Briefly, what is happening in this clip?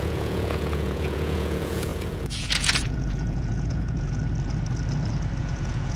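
Off-road vehicle driving over a rough mountain track: a steady low rumble of engine and drivetrain.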